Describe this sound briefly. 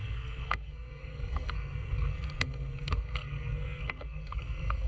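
Traxxas Stampede 2WD RC monster truck driving on pavement, heard from a camera riding on the truck: a loud, steady rumble of wind and tyres with many rattling clicks from the chassis and camera mount.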